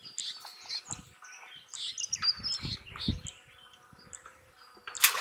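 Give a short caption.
Small birds chirping intermittently.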